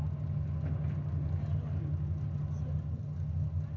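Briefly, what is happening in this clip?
Sightseeing boat's engines running under way, a steady low drone.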